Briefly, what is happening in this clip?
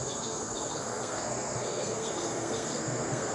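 Steady high-pitched insect drone with a pulsing buzz over it, and short bird chirps repeating over and over.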